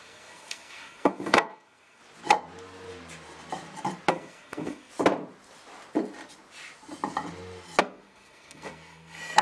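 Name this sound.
table saw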